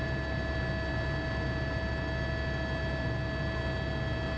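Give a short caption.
Helicopter cabin noise in steady cruise flight, heard from inside the cabin: a loud, even low drone from the rotor and engine, with several steady whining tones above it.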